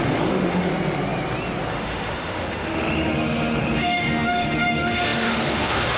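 Stadium crowd noise with an air horn blowing one held note about three and a half seconds in, and a wavering high whistle rising above the crowd twice before it.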